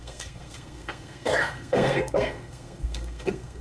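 A person coughing, three coughs in quick succession about one and a half seconds in, then a smaller one near the end.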